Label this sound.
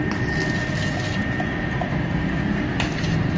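road traffic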